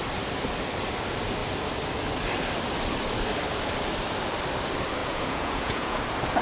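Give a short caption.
Steady rush of a mountain waterfall cascading over rock, with a few faint knocks of boots on the rock.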